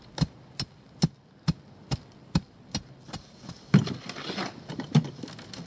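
Heavy steel pry bar ramming gravel down around a fence post, about two strikes a second. About four seconds in, a shovel digs into gravel in a wheelbarrow with a loud hit, a scrape of gravel and another hit.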